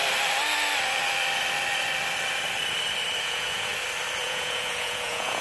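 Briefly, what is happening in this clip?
DeWalt 20 V cordless 12-inch chainsaw's electric motor whining steadily as it saws through a log, its pitch dipping as the chain bites.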